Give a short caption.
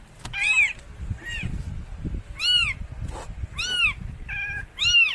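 Newborn kitten mewing.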